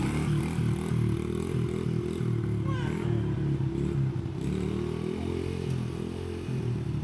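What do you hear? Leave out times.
A 70cc dirt bike engine running as the bike is ridden, its note wavering up and down with the throttle.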